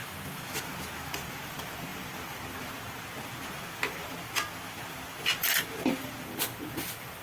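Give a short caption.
Aluminium pot lid being lifted and set back on, and a ladle stirring the soup, with scattered clinks and knocks against the pot.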